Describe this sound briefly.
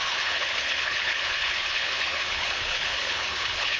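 Case Quadtrac 620 tracked tractor's diesel engine running steadily under load while it pulls a cultivator and roller.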